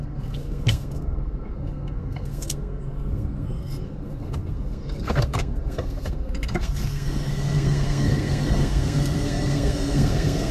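Car engine idling with a steady low hum, with a few clicks and knocks. About six and a half seconds in, the surrounding noise grows louder.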